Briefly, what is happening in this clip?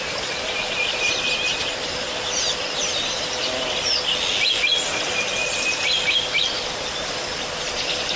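Wild birds calling.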